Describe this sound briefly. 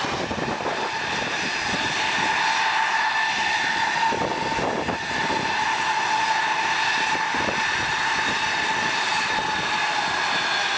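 Aircraft engine noise.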